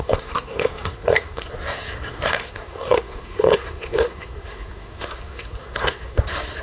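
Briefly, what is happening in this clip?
Close-up chewing of crunchy tam sai tan, a spicy pork intestine salad: a run of quick crisp crunches and bites.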